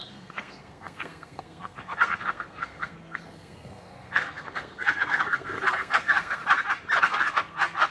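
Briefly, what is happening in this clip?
A group of dusky-legged guans calling.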